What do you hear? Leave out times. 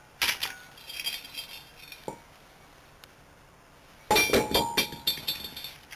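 Metal parts clinking and ringing against each other as a refrigeration compressor's suction-gas separator, fitted with mesh screens, is lifted out of and set back into the motor end housing.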